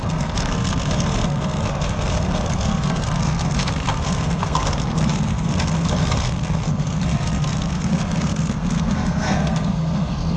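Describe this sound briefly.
Wind rushing over the microphone of a bicycle-mounted camera, with tyre and road noise, while riding a road bike.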